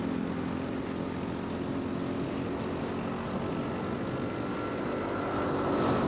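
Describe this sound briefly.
Rental go-kart running on track, its motor's pitch climbing slowly several times and dropping back in between.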